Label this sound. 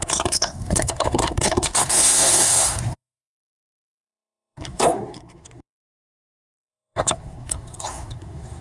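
ratchet wrench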